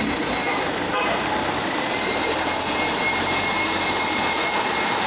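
Street ambience of city traffic, a steady hum of cars with a thin, steady high-pitched tone running through it and a short knock about a second in.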